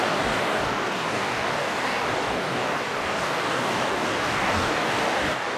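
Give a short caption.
Sea surf washing steadily onto the shore, with wind on the microphone.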